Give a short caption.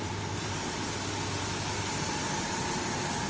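BOPP plastic film recycling and pelletizing line running: a steady industrial machinery drone with a constant hum in it.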